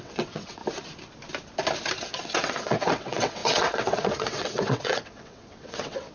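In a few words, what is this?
paper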